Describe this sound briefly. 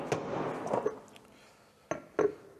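Hammer blows on a steel seal driver, driving a new wheel seal into a truck's rear hub. There are about ten strikes at uneven spacing, some in quick pairs, each with a short metallic ring. The seal is a tight fit.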